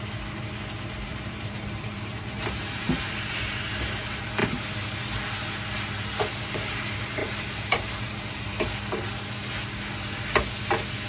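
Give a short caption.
Cubed pork belly frying in a pan, sizzling steadily.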